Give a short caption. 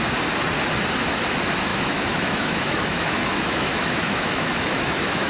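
Steady rush of river whitewater at a waterfall, an even, unbroken hiss of moving water.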